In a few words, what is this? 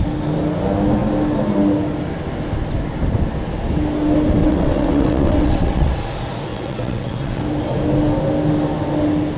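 pendulum ride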